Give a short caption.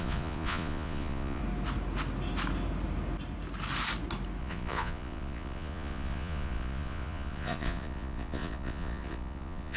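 A foil instant-coffee pouch crinkling as it is handled and tipped, with dry instant coffee granules falling into a glass bowl in irregular sharp clicks and crackles.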